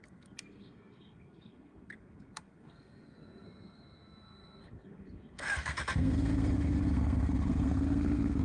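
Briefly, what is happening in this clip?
Honda CBR inline-four motorcycle engine being started: after a quiet stretch with two sharp clicks and a faint high whine.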